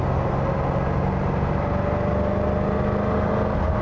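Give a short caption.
Ford Mustang's engine heard from inside the cabin while driving.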